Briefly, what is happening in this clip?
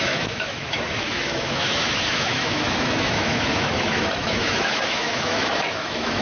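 Greens and meat stir-frying in a hot wok over a gas burner, sizzling steadily.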